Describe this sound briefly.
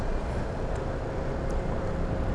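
Yamaha NMAX 155 scooter riding at road speed: a steady engine drone under heavy wind rumble on the microphone.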